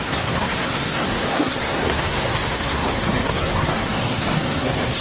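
Oyster omelettes and eggs sizzling on a large flat-top griddle: a steady, dense hiss. About four and a half seconds in, a surge of hiss sweeps downward in pitch.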